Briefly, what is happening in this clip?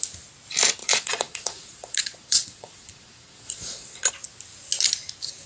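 Plastic Lego bricks being handled and fitted together: a scattering of small, sharp clicks and taps at irregular intervals.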